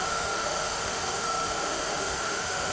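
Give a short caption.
Corded electric carving knife running with a steady motor whine as its reciprocating blades saw through seat foam.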